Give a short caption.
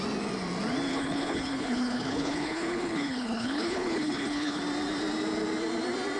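Stark Varg electric dirt bike's motor whining under hard throttle during a rolling burnout, the rear tyre spinning on the surface.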